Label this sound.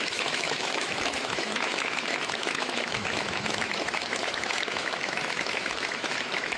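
applause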